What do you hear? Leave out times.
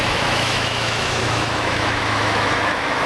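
Jet engine noise from an Airbus A320-216 and its CFM56 engines, running steadily as the airliner rolls out and slows on the runway after landing.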